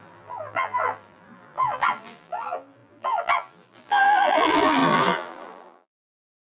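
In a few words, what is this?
chick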